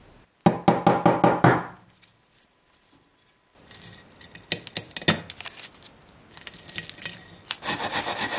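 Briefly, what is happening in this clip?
Brass wire brush scrubbing rust and caked dirt off the metal body of a machine-gun table lighter in fast, even strokes. There is a long stretch of brushing and a shorter one later.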